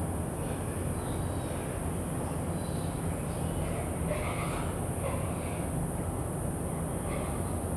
源城里, Yuli Township - under the railroad tracks
under the railroad tracks, Next to a pig farm, Traffic Sound, Train traveling through
Zoom H2n MS +XY
Hualien County, Taiwan, 7 September 2014